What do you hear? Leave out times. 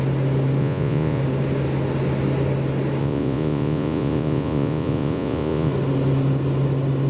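Short C-23B Sherpa's twin turboprop engines and propellers running steadily in flight, heard from inside the cabin: a loud, even low hum with a faint high whine above it. The tone shifts slightly a few times.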